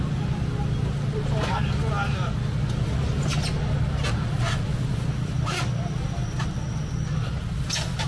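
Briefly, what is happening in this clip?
Seafood market stall ambience: a steady low rumble under murmured background voices, with scattered short clicks and plastic-bag rustles as fish are handled and bagged.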